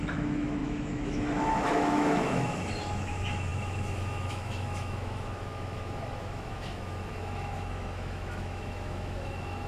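MTR M-Train heard from inside the car while stopped at a platform: a steady hum, with a short rush of noise about one and a half to two and a half seconds in, after which a different steady hum from the train's equipment carries on.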